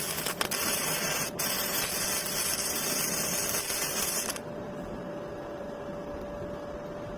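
Gasless MIG welder running self-shielded flux-core wire, the arc crackling steadily while a weld bead is laid for about five seconds. It then stops abruptly, leaving a faint steady hum.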